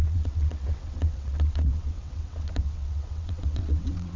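Uneven low rumbling and thumping with scattered light clicks. A steady low hum comes in near the end.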